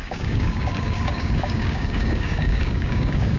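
Wind buffeting an outdoor microphone: a steady, loud low rumble, with a few faint, short tones in the background.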